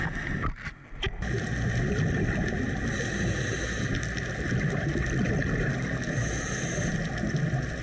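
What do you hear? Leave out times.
Underwater ambience through a dive camera's housing.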